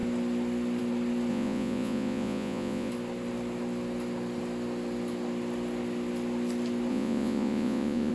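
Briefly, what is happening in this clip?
Microwave oven running with a steady electrical hum while it heats.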